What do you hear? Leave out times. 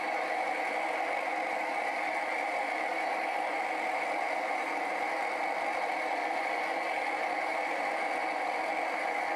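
Gas burner firing a small homemade crucible furnace, a steady, even rush of flame at turned-down gas flow.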